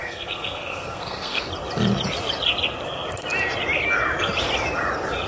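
Small birds chirping over a steady outdoor background hiss, with a low thump about one and a half seconds in.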